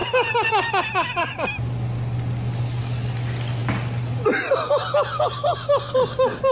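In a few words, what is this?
laughter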